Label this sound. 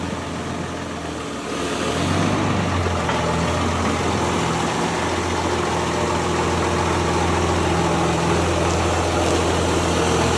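diesel engine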